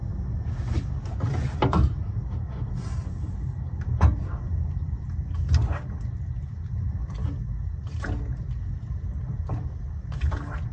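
A spoon stirring soup in a stainless steel pot, knocking and scraping against the pot now and then, about once every second or two. A steady low hum runs underneath.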